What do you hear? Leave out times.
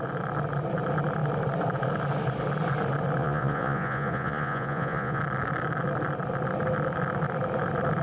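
Steady rush and rumble of a road bike rolling downhill at about 34 km/h, picked up by a camera mounted on the handlebar: wind over the camera and tyre-on-asphalt vibration carried through the bars, with no change in the noise throughout.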